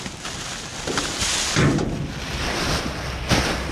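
Plastic trash bags rustling and crinkling in a few bursts as they are pushed about with a reach grabber, with wind rumbling on the microphone.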